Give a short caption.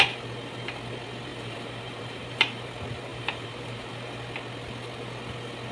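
Knife cutting pork fat on a cutting board.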